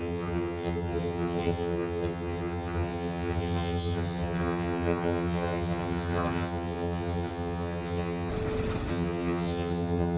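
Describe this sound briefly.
Material handler with an orange-peel grapple loading scrap metal into a steel dump trailer: continuous crunching, clattering and scraping of scrap metal, with long squealing tones now and then over the running machine.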